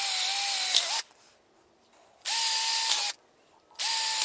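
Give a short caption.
Electric drill boring holes through a plastic pipe end cap.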